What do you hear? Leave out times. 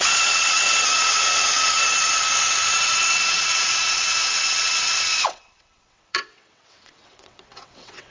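Air ratchet spinning out the 15 mm nuts on a Pontiac Sunfire's upper motor mount.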